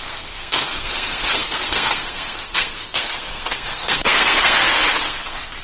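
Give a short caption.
Leafy branches rustling as they are pulled and gathered by hand in thick undergrowth, with several sharp twig snaps.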